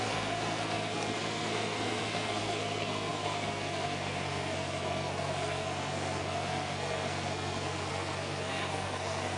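Single-engine light aircraft's engine and propeller droning at a steady pitch in cruise, heard inside the cabin with a constant rushing of air over the airframe.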